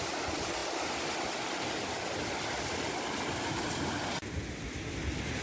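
Ocean surf breaking and washing over shore rocks, a steady rushing hiss with wind buffeting the microphone. About four and a half seconds in the sound cuts abruptly to a quieter, duller wash.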